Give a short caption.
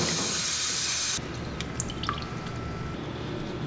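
Water from a handheld shower hose spraying onto a wet cat's fur and into a plastic bathtub, a steady hiss with splashing.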